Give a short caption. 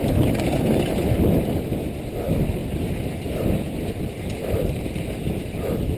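Downhill mountain bike ridden fast down a dirt trail, heard from a camera on the rider: a continuous rumble of wind on the microphone and tyres on dirt, with the bike rattling over the bumps.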